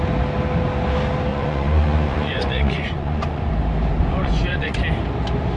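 Ambulance driving, heard from inside the cab: steady engine and road rumble, with a whine that drops in pitch a little over one and a half seconds in.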